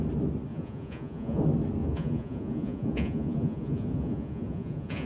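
Rain with a low rolling rumble of thunder that swells about one and a half seconds in, and several sharp ticks scattered through it.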